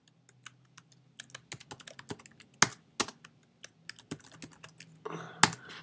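Typing on a computer keyboard: irregular key clicks, coming in a quick run about one and a half seconds in, with a few harder keystrokes standing out.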